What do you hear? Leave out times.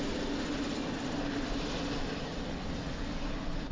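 Boeing C-17A Globemaster III's four Pratt & Whitney F117 turbofan engines running during engine start.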